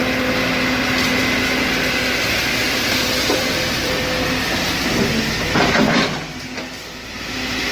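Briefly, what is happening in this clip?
Sumitomo hydraulic excavator's diesel engine running steadily while it works brush.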